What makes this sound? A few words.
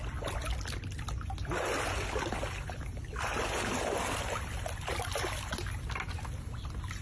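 water splash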